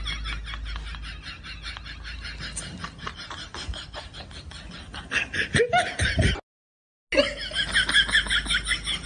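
Human laughter in short repeated bursts. It breaks off abruptly about six and a half seconds in for under a second of silence, then starts again.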